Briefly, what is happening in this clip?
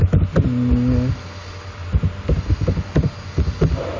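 Computer keyboard keys clicking in quick, irregular runs as a line of text is typed, over a steady low hum.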